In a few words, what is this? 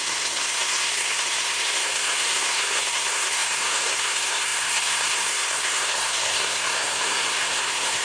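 angle grinder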